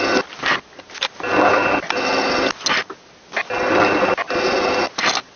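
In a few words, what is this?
milling machine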